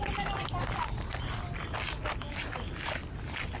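Footsteps of people walking on a concrete path, a few irregular light steps over low handling rumble.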